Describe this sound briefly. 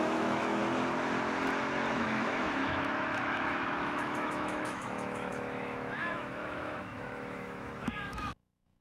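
Street-race cars accelerating hard from a launch: the engines rev up again and again through several gear changes as they pull away, over heavy road and tyre noise.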